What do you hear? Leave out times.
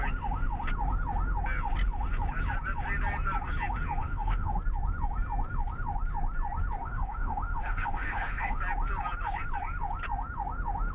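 Ambulance siren on a fast yelp, rising and falling rapidly over and over without a break, heard from inside the ambulance over the rumble of its engine and the road.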